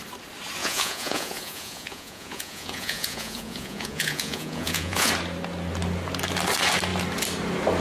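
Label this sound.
plastic bag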